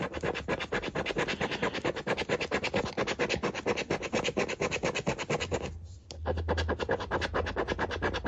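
Quick back-and-forth scratching of the latex coating off a paper scratchcard, about seven or eight strokes a second, with a brief pause about six seconds in.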